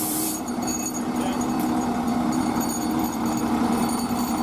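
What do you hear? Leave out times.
Fire engine's diesel engine running with a steady drone as the pumper pulls out.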